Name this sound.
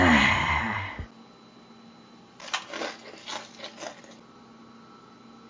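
burp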